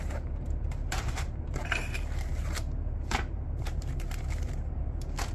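Plastic-bagged model kit parts and a cardboard kit box being handled: irregular crinkles and light taps over a steady low hum.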